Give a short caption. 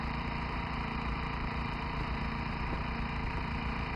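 The diesel engine of a vacuum slurry pump unit runs steadily while the pump is working, discharging water.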